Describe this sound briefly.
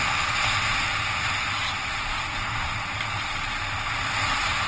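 Steady wind rush buffeting a helmet-mounted action camera's microphone during a fast downhill bicycle ride, mixed with tyre noise on asphalt.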